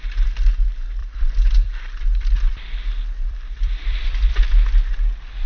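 Santa Cruz V10 downhill mountain bike ridden fast over loose, dusty dirt: tyres hissing and scrabbling on the trail, with scattered knocks and rattles from the bike over bumps. Heavy wind buffeting on the helmet-camera microphone rumbles under it all.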